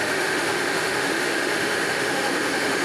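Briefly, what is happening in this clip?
Drill press boring a 1 3/4-inch Forstner bit into oak while a shop vac runs alongside, its hose sucking up the shavings: a steady mix of motor hum and vacuum rush.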